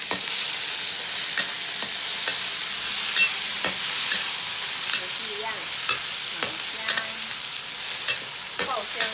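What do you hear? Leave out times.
Shiitake mushrooms sizzling in hot oil in a wok as they are stir-fried.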